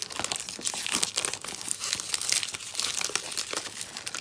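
Clear cellophane wrap crinkling and crackling as it is peeled off a cardboard perfume box and bunched in the hand, in many quick, irregular crackles.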